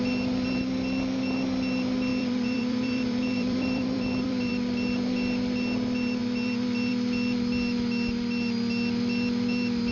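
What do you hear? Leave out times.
Multirotor drone's electric motors and propellers humming in flight, heard from the onboard camera.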